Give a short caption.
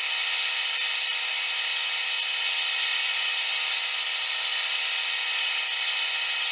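Bench lathe spinning a rotary flattening tool (a fly-cutter-type cutter) that faces a workpiece clamped in a vise on the carriage as it feeds past, taking a light cut of a few tenths of a millimetre. The machining sound is steady and unbroken, with several steady whining tones.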